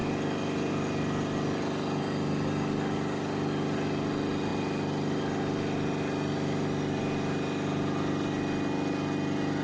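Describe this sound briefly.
Air-cooled reciprocating air compressor driven by an electric motor, running steadily under load with an even, unbroken machine hum made of several constant tones.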